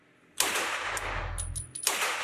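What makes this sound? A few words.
carbine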